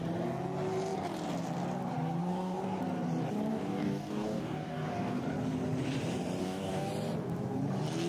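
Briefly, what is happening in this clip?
Drift cars on track: engines revving hard and easing off again and again, several engine notes overlapping, with tyres squealing as the cars slide.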